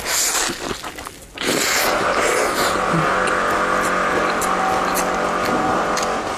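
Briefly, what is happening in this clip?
Crunchy bites and chewing of a crisp, vegetable-filled fried flatbread.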